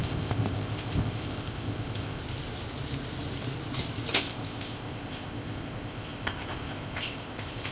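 Semolina batter frying in a little hot refined oil in a small aluminium pan, sizzling steadily. About halfway through there is one sharp metal clink, as an aluminium lid is set on the pan.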